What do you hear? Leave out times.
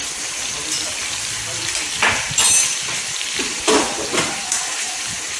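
Beef sizzling in a frying pan on a portable gas stove, a steady hiss.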